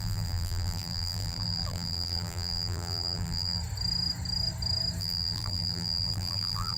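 An insect, cricket-like, chirping in an even high-pitched pulse about two to three times a second, starting a second or so in and carrying on steadily.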